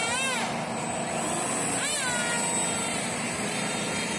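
RC model F-22 Raptor jet flying overhead, its motor giving a steady high whine. The pitch swells up and falls back twice, about half a second in and again about two seconds in, as it throttles and passes.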